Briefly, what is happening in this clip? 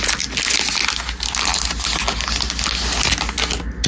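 A foil Pokémon booster pack wrapper being handled and torn open: scattered crinkles.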